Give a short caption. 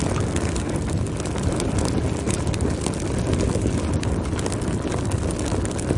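Wood fire burning in a fireplace: frequent sharp crackles and pops over a steady low rush of the flames.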